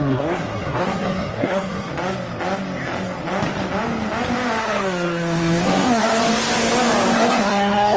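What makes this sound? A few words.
race car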